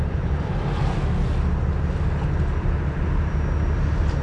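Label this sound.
boat engine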